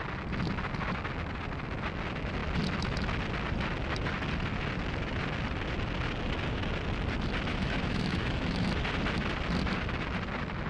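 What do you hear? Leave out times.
Mountain bike tyres crunching and rattling over a gravelly dirt track at speed, with scattered sharp clicks from stones and bumps and wind buffeting the camera microphone. The noise grows louder as the ride goes on.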